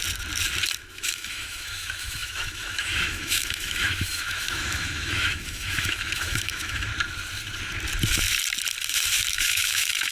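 A skier sliding and tumbling down a steep snow slope after losing an edge: snow sprays and scrapes against the action camera, wind rumbles on the microphone, and scattered knocks come as the camera hits the snow, loudest about eight seconds in.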